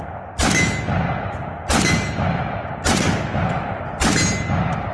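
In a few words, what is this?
rifle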